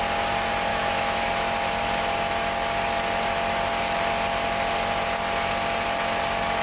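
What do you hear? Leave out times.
Small portable air compressor running steadily with a high whine, under the hiss of air and paint from a spray gun as a bus body is spray-painted.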